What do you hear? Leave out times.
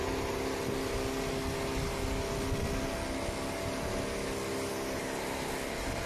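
Electric pressure washer running steadily, its motor and pump humming under the hiss of the high-pressure water jet striking the concrete slab.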